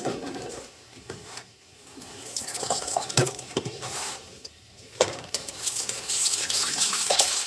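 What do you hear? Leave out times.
Water splashing and pouring in a stainless steel sink as chopped banana flower is rinsed in a steel bowl and drained through a plastic strainer, with scattered clinks and splashes. The washing clears off the rice water it was soaked in.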